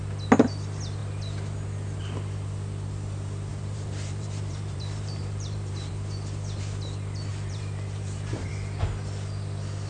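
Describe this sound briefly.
Hand-sanding a hickory tomahawk handle with fine sandpaper, stripping its varnish.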